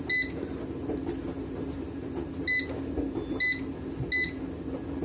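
Air fryer's touch control panel beeping as its buttons are pressed to set the cooking timer: five short, high beeps at uneven intervals, over a faint low steady hum.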